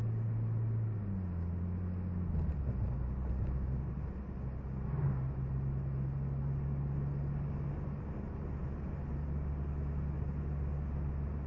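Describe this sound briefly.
Honda Civic Si's K20Z3 four-cylinder engine and road noise inside the cabin while cruising at about 45 mph, a steady low hum.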